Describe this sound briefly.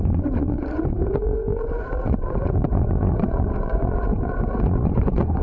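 Wind rumble and rattling from a camera riding on a moving bicycle over pavement, with many small knocks.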